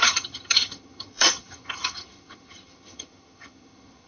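Plastic weekly pill organizer being handled: rustling at first, then one sharp plastic click about one and a half seconds in, followed by a few faint ticks.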